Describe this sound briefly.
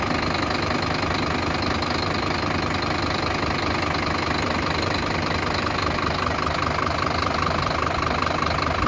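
Diesel engine of a 2009 Scania P-series truck idling steadily, heard close up at the open engine bay with the cab tilted forward, with an even rhythmic diesel clatter.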